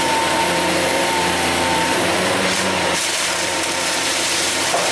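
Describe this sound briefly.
John Deere 470G excavator's diesel engine running steadily while its arm works, with a thin higher whine coming and going over the engine hum.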